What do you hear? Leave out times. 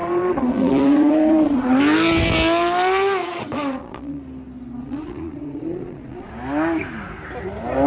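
Performance cars accelerating away hard, the engine pitch rising in sweeps and dropping back at each upshift.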